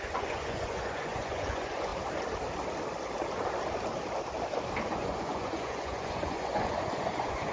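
Steady rushing of a shallow rocky stream, with a mountain bike rolling along the path.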